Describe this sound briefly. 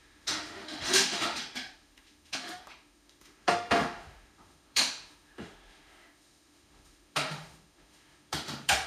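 Dishes and cookware clattering now and then: about ten separate knocks and clinks, with a faint steady hum underneath.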